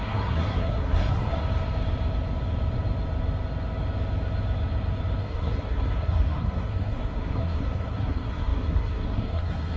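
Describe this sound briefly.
Diesel freight locomotive running steadily: a continuous low rumble with several steady whining tones over it.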